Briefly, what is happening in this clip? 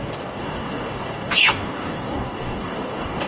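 Budgerigars chirping.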